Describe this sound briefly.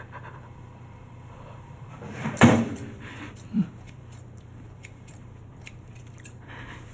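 A woman's wordless, disgusted groan.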